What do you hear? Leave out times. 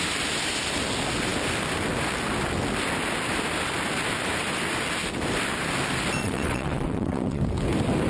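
Steady wind rushing over a wrist-mounted camera's microphone during a tandem parachute descent under an open canopy.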